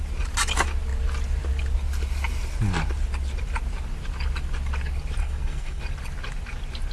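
People chewing and biting into fried chicken nuggets and a chicken sandwich, with scattered small crunches and mouth clicks over a steady low rumble. There is a brief low hum about two and a half seconds in.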